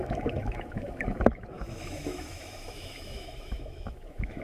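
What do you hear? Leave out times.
A scuba diver breathing underwater through a regulator.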